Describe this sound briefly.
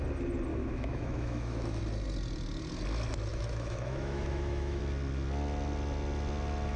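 A vehicle engine running close to the microphone while under way. Its pitch falls and rises as the revs change.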